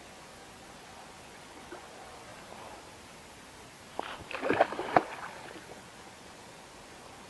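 A released wels catfish splashing at the surface as it bolts away: a short flurry of splashes about four seconds in, loudest near five seconds, over faint background hiss.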